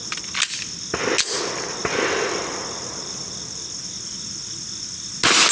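Two sharp clicks as the Ruger American 9mm pistol is handled and readied. About five and a half seconds in comes a single loud 9mm pistol shot with a ringing tail.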